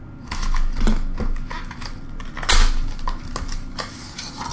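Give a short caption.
Trading cards and plastic card holders being handled: scattered clicks and light knocks with short bursts of rustling.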